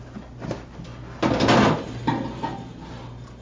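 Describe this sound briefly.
Sheet-metal furnace blower housing being handled.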